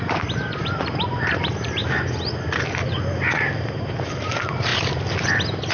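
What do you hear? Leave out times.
Crows cawing in repeated short series, with other birds chirping now and then. A few sharp clicks are heard among the calls.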